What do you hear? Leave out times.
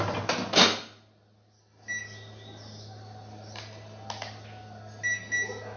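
LG MH7049C microwave oven, just repaired.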